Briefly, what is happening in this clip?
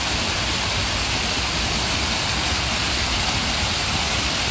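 Water pouring over small stone cascades into a pool, a steady splashing rush.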